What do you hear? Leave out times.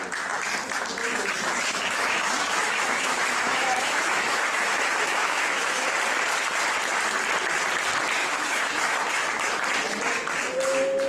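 Audience applauding, breaking out all at once and holding steady and dense.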